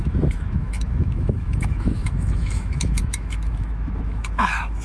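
Close-up eating sounds: chopsticks clicking against a glass dipping bowl, and wet chewing of spicy seafood, with a short slurp near the end. All of it sits over a steady low rumble.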